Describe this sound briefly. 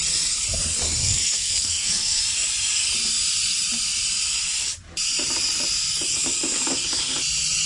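Water spraying from a trigger nozzle on a garden hose as plants are watered, a steady hiss.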